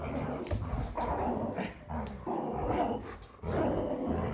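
Rottweiler puppy and Maltese cross play-growling while tugging on a plush toy, in about five rough growls with short breaks between them.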